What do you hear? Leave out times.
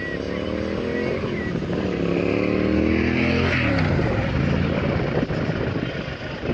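Yamaha XT1200Z Super Ténéré's parallel-twin engine accelerating toward and past the microphone.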